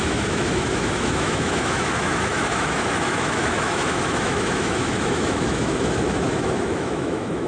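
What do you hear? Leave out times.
Ocean surf breaking and washing onto a stony beach, the rush swelling and easing with each set of waves, with wind buffeting the microphone.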